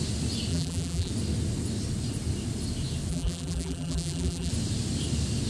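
Stormy wind gusting and buffeting the microphone as a steady low rumble with a hiss over it, and a few faint, short, high bird chirps.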